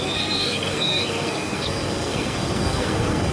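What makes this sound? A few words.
birds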